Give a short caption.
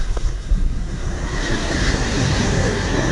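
Surf breaking on a beach.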